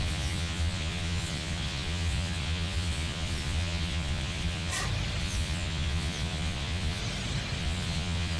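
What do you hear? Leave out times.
Steady low rumble of a vehicle.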